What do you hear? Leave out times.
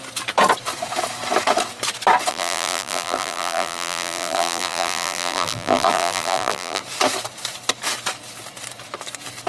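A printer being unboxed by hand: cardboard box flaps and packing handled, a plastic bag crinkling and foam inserts rubbing as the printer is lifted out, with scattered knocks and clicks.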